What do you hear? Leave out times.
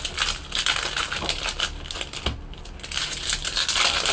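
Foil wrappers of 2015 Topps Chrome Football trading-card packs crinkling and being torn, and the cards being handled and shuffled.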